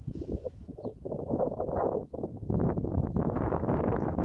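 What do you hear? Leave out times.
Wind buffeting the microphone of a camera filming from a moving car, with road rumble underneath.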